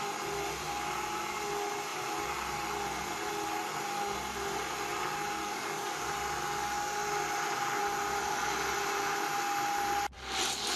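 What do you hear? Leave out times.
Electric hand blender whipping fresh cream in a glass bowl, its motor running with a steady whine as the cream is beaten toward a fluffy, whipped state.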